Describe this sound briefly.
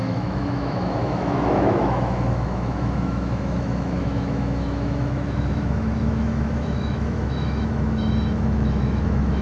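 Diesel engines of a CAT hydraulic excavator and a dump truck running as the truck reverses into place.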